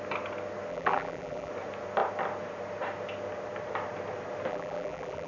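Light, irregular plastic clicks and taps as plastic intraoral x-ray film holder parts (aiming ring, indicator arm and bite block) are handled, fitted together and set down on a table, over a steady background hum.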